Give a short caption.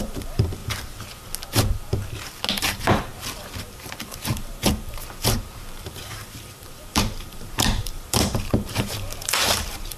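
Thick cloud-cream slime being kneaded, poked and stretched by hand, giving irregular sticky clicks and crackles.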